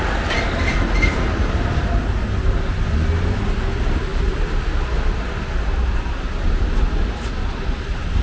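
Town-street ambience: a steady low rumble of road traffic.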